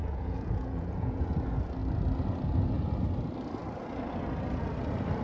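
Two helicopters flying overhead: a steady, low drone of rotors and engines.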